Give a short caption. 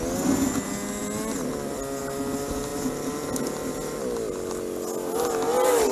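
Motorcycle engine idling.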